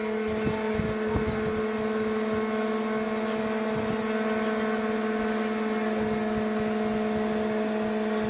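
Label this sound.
motor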